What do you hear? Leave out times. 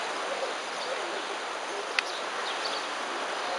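Outdoor ambience.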